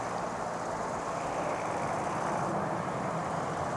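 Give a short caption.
Boeing 737-300 airliner taking off.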